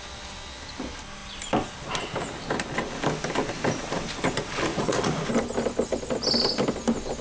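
Small clicks, taps and knocks of a hand tool against the plastic headlight housing and engine-bay trim of a Fiat Ducato camper van as its failed right front headlight is worked on. It begins about one and a half seconds in with one sharper knock, then a busy run of small clicks, with a short high squeak about two-thirds of the way through.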